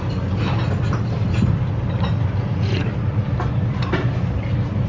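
Several short slurps and sips as ramen noodles and soup from a ceramic spoon are eaten, over a steady low hum.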